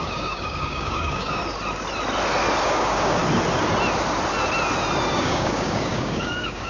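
Seaside waves washing in, swelling louder in the middle, with high wavering calls sounding over the surf throughout.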